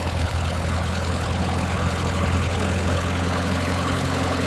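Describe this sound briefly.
Massey Harris 44 Standard tractor engine running steadily at low speed as the tractor is driven slowly past.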